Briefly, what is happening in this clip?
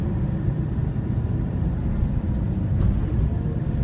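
Inside a moving city bus: the engine's steady low drone and road rumble, the engine note dropping away and coming back several times as the bus slows and pulls away again.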